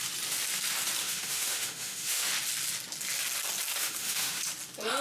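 Crinkly package wrapping rustling and crackling as a mailer is torn open and unwrapped by hand.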